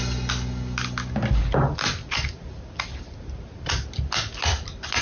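Irregular light clicks and crinkles of folded origami paper being handled while a rubber band is wound around the bundle, with a few sharper taps about two seconds in and again near the end.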